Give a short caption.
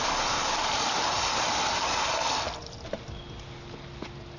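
Water spraying from a hose onto a car's front bumper, rinsing off bug and tar remover.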